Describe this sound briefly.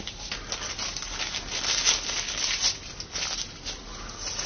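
Plastic caution tape crinkling and rustling in irregular bursts as it is pulled taut and wrapped around a glued-up wooden horn to clamp its two halves together.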